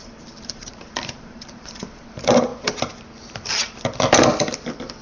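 Trading cards being handled and set down on a wooden desk: a few short rustles and taps, the loudest about four seconds in.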